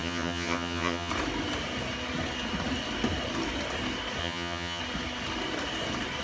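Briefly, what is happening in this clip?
Electric hand mixer running steadily at speed, its beaters whipping egg yolks and powdered sweetener in a stainless steel bowl.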